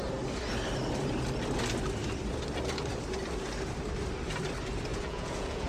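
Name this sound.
roar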